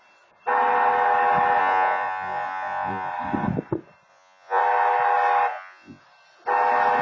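A locomotive air horn sounding the grade-crossing signal: a long blast of about three seconds, a short blast of about one second, then a final long blast starting near the end. This is the tail of the long-long-short-long pattern that announces the train is about to cross a road.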